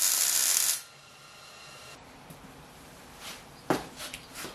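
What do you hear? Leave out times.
MIG welder arc crackling and hissing steadily while a steel bracket is welded onto steel tube.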